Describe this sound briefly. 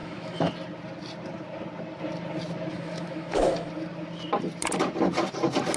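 Wooden knocks and clatter as plywood panels are handled against a plywood boat hull.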